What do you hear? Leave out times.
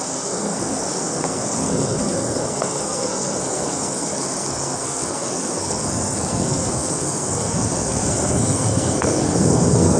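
A steady, high-pitched chorus of insects shrilling without a break.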